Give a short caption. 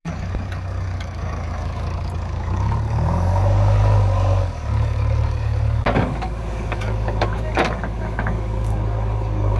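JCB backhoe loader's diesel engine running under digging load.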